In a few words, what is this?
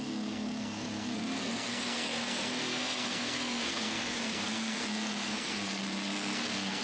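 tractor engine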